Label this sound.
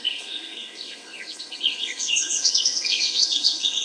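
goat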